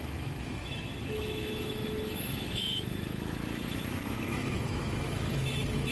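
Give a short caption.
Street traffic noise with vehicle horns honking.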